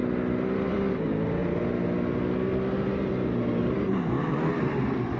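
Snowmobile engine running while riding, holding a steady pitch that shifts about a second in and rises and falls near the end.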